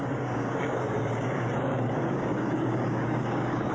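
A steady humming drone over an even hiss, unchanging throughout.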